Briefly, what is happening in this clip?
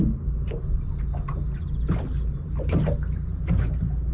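Small waves knocking irregularly against a fishing boat's hull over a steady low electric hum from the bow-mounted trolling motor.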